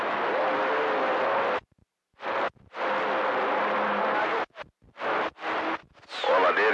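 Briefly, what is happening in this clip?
CB radio receiver on channel 28 giving repeated bursts of static hiss that switch on and off abruptly, about a dozen in all.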